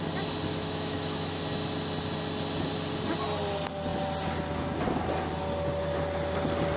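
Steady low engine hum with faint voices, and one sharp click a little over three and a half seconds in.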